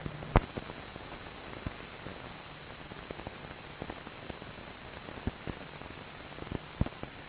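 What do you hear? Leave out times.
Surface noise of an old optical film soundtrack: a steady hiss with irregular clicks and pops from dust and scratches on the print, starting with a sharp click.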